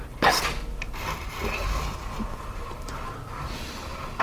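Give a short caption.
Handheld camera being handled and moved.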